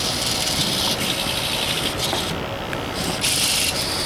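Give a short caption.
Twelve hobby servo motors of a Meccano hexapod robot whirring as it walks.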